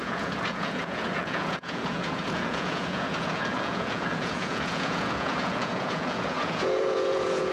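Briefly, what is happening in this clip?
Steam locomotive running with a train, a steady rumble with rail clatter.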